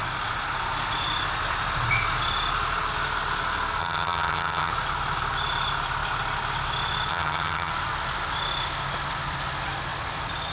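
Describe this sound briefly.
Outdoor evening chorus of small animal calls.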